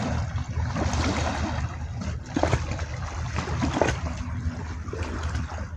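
Small waves lapping and splashing against a river shoreline, with a few louder slaps of water near the middle.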